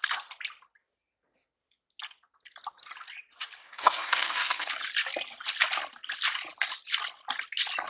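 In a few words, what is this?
water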